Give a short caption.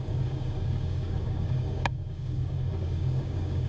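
Outboard motor running steadily at speed under load while towing, with water rushing in the wake.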